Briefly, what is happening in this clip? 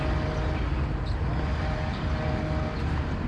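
Distant Boeing 777-300ER climbing away after take-off: a steady low rumble from its GE90 turbofan engines with a faint hum over it. Small birds chirp now and then.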